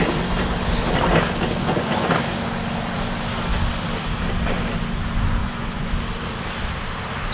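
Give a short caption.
Toyota 8FBMT30 electric forklift driving away over concrete block paving: a faint steady hum from its drive.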